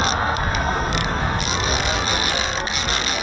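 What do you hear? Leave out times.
A fly reel's click-and-pawl ratchet buzzing in spells while a hooked trout is played.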